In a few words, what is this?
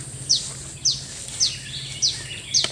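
bird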